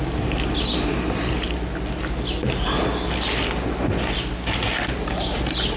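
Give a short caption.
Close-miked eating sounds: a plastic spoon scraping and scooping through rice, stew and fries on a plate, with a few sharp clicks and some chewing, over a low steady hum.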